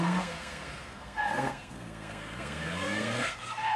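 Car engine revving hard, its pitch climbing several times through quick accelerations, with tyres squealing briefly about one and a half seconds in and again near the end as the car is flung through tight autotest turns.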